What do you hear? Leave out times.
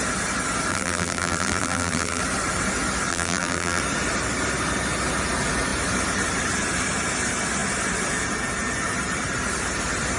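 Medical blister-pack aluminium recycling machine running: steady, loud machinery noise from the crushing and separating line.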